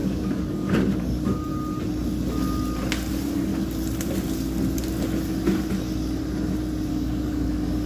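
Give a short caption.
Cat 314 excavator's diesel engine running steadily while it works in brush, with scattered crackling and snapping of branches.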